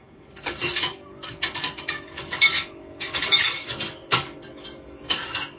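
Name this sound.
dishes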